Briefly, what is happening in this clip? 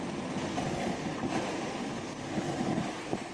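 Dog sled moving over packed snow behind a husky team: a steady rumbling scrape of the runners, with irregular jolts and knocks as the sled rides over the trail.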